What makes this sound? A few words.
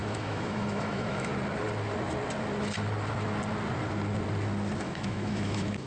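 lawn tractor engine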